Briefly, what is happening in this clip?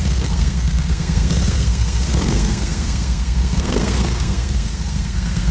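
BMW R18's 1800cc air-cooled boxer twin running through its fishtail exhaust.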